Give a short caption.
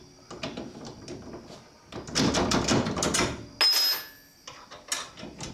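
Metal clanks, knocks and rattles of a bolt and suspension hardware being handled and pushed through a trailing-arm bushing bracket.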